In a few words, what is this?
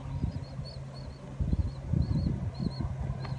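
wind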